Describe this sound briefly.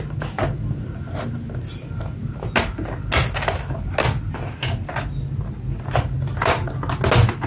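Irregular sharp clicks and knocks of an Acer laptop's plastic bottom case being handled and tapped on a table, with its battery removed.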